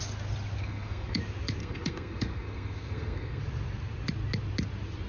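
A series of sharp knocks or taps of hard objects, four close together and then three more near the end, over a low steady rumble.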